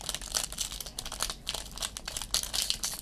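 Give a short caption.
Foil wrapper of a Mosaic Draft Picks trading-card pack crinkling and tearing as it is peeled open by hand: a quick, uneven string of small crackles.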